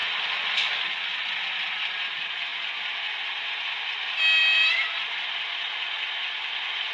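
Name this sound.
model locomotive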